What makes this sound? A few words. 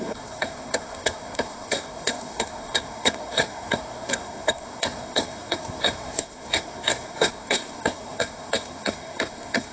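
hatchet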